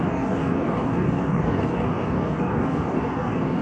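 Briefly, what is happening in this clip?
Steady cabin noise of a jet airliner in flight, heard from a window seat beside the engine: engine and rushing air, with a faint steady hum.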